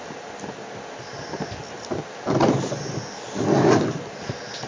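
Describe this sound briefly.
Cooked Dungeness crab shell being cracked and pulled apart by hand: a string of short crunching, tearing noises.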